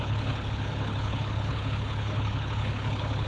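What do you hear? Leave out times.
Fire engine's diesel engine idling with a steady low hum and no change in speed.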